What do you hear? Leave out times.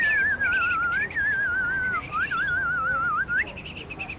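People whistling in imitation of birdsong. There are warbling whistled phrases that waver up and down.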